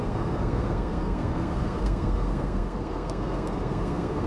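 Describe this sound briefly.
Steady rush of blizzard wind and vehicle road noise while driving on snow-covered roads.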